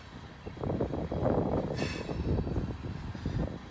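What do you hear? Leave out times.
Freight train tank cars rolling past at close range, steel wheels on rail making a steady rumble.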